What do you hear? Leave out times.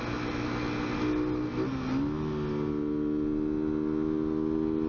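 Motorcycle engine running at highway speed under road and wind noise.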